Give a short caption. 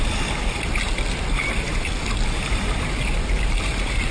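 Small waves lapping and splashing against a kayak's hull as it is paddled across choppy water, with paddle blades dipping in. A low wind rumble on the microphone comes and goes underneath.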